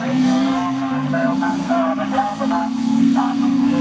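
Autograss race car engine running hard at steady high revs, one sustained engine note, with a man's voice talking over it.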